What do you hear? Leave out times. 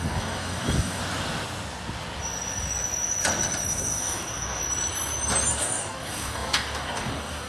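Automated side-loader garbage truck's diesel engine running as it creeps up the street, with clunks as its arm lifts and dumps a cart and a few high squeals.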